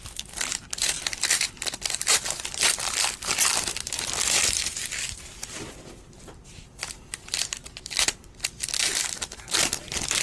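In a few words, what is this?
card pack wrapper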